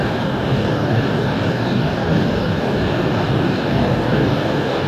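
A river in flood: a steady rush of fast, muddy floodwater pouring through the channel.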